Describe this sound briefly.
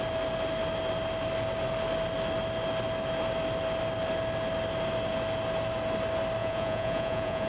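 Helicopter in cruising flight heard from inside the passenger cabin: a loud, unbroken engine and rotor drone with a constant whine over a low hum.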